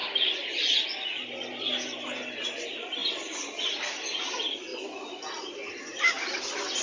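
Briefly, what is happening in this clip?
Many caged birds calling at once: a dense, continuous chatter of small-bird chirping, with pigeons cooing underneath.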